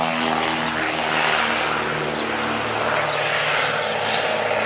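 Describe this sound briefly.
Single-engine agricultural spray plane flying low overhead.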